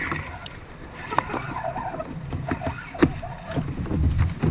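Double-bladed kayak paddle stroking through fast river current, with water rushing and several sharp knocks.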